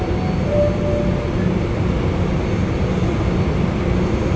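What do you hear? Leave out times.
Kawasaki PA-5 PATH subway train at an underground platform.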